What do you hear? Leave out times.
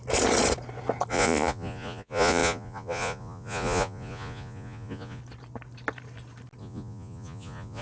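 Close-up eating sounds: a few loud slurps from a small bowl of leftover chicken sauce.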